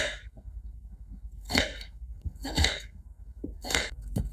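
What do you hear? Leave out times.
Kitchen knife chopping vegetables on a wooden cutting board.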